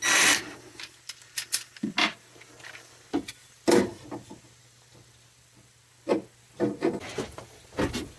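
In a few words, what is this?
cordless drill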